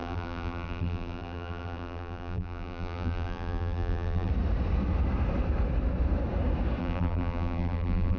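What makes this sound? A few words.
jet engine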